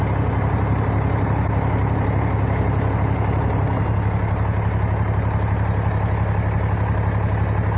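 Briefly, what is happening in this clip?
Heavy diesel tow-truck engine running steadily during the boom lift.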